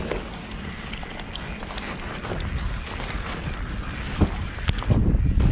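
Wind buffeting the action-camera microphone over the noise of mountain bike tyres rolling on a dirt trail, with scattered sharp clicks and rattles from the bike. A louder low rumble comes in about five seconds in.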